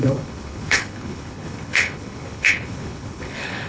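Three short sharp clicks, the last two closer together, against quiet room tone, followed by a soft intake of breath near the end.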